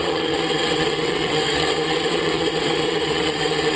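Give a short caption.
Quadcopter's electric motors and propellers running steadily in flight: a dense whine of several tones at once, whose pitches wobble at times as the motors adjust.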